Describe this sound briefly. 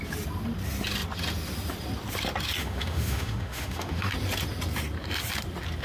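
Small hand brush scratching sand off brass plaques set in the pavement into a metal dustpan, in short irregular strokes.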